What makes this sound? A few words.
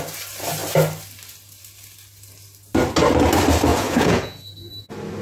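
air fryer basket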